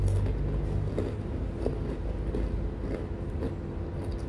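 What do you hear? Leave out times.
Close-miked chewing and mouth sounds of someone eating with her fingers, with scattered sharp smacks and small scrapes against the plate.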